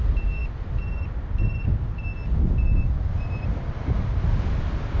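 Paragliding variometer beeping its climb tone, short even beeps at one pitch a little under two a second, which stop about two-thirds of the way through; this is the sign that the glider is climbing in a thermal. Loud wind rushes over the microphone throughout.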